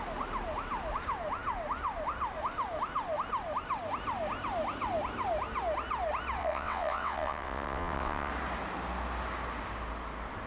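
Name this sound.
siren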